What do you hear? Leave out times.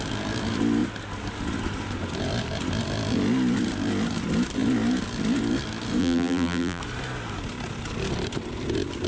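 Two-stroke dirt bike engine ridden hard.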